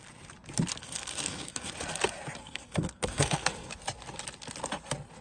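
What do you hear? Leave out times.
Plastic bag crinkling and cardboard box flaps rustling as brake rotors are handled in their packaging, with scattered light knocks and clicks.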